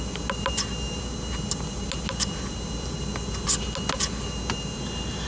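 Button clicks on a handheld MaxiScan MS300 OBD-II scan tool as it is stepped through its code-reading menus: about seven short sharp clicks in three quick groups, mostly press-and-release pairs.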